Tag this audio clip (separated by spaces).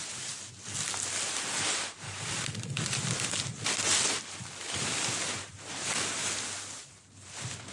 foliage grass herb leaf leaves rustle rustling tree